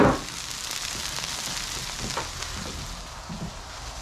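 Ground beef frying on a Blackstone gas griddle on full heat, a steady sizzling hiss. A brief loud sound comes right at the start.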